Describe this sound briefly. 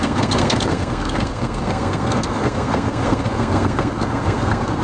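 Steady rushing noise of wind and a vehicle, heard from inside the chase vehicle.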